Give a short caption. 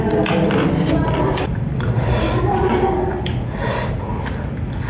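Eating by hand: fingers mixing rice and curry on a steel plate, with scattered sharp clicks and taps and chewing.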